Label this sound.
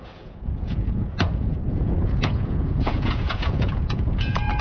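concrete formwork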